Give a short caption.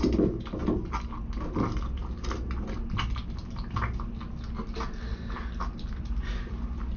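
Screaming hairy armadillo eating insects and mealworms from a bowl: a run of quick, irregular small clicks of its chewing and snuffling at the food, over a steady low hum.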